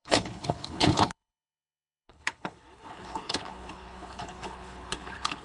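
Two short noisy swooshes, then a few sharp clicks and a soft mechanical whirring dotted with clicks, the sound of a VCR loading and playing a VHS tape.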